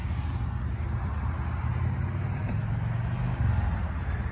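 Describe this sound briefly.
Yamaha MT-10 SP's 998 cc crossplane inline-four engine running fairly steadily.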